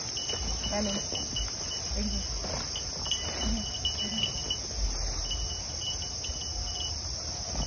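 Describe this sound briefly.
Field insect chorus.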